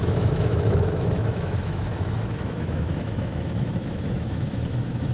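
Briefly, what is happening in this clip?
Automatic conveyor car wash heard from inside the car.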